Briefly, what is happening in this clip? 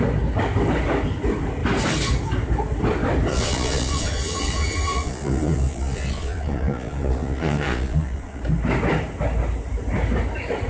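Sotetsu electric commuter train running on rails, heard from the cab: a steady low rumble with irregularly spaced knocks as the wheels cross rail joints and points.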